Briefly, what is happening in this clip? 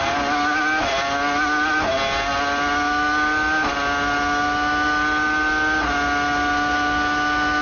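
Onboard sound of a Williams Formula 1 car's engine at racing speed.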